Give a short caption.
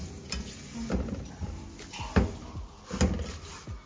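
A silicone spatula scraping and knocking against a steel pot while stirring semolina frying in oil.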